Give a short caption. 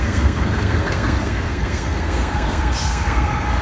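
BNSF double-stack container freight train rolling past, a steady heavy rumble of wheels on rail with brief bursts of hiss.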